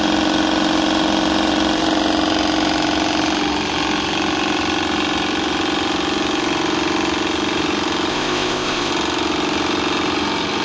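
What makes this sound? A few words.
sewing machine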